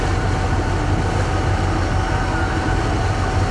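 Fishing boat's engine running steadily: a loud, even low rumble with a constant droning tone.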